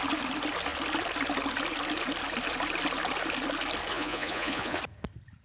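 Water running down a short stepped stone channel and splashing into a round fountain basin, a steady trickle. It cuts off abruptly about a second before the end.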